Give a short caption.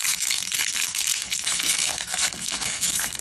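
Plastic wrapper of a Milky Way candy bar crinkling and tearing as it is pulled open by hand.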